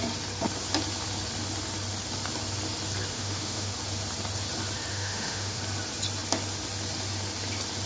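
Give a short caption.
Badusha (maida dough rounds) deep-frying in oil in a steel pan on a low flame, with a steady sizzle. A metal spoon turning them gives a few light clicks against the pan.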